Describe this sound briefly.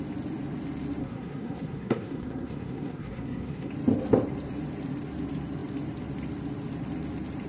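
Beef steak sizzling in a pan of melted butter and olive oil with whole garlic cloves, a steady frying hiss.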